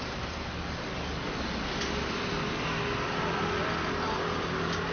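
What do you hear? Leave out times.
Road traffic going by.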